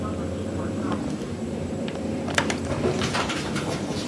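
Schindler HT elevator car: a low steady hum of the car running that fades out about a second in as it comes to a stop, then clicks and clatter from the door mechanism as the doors open near the end.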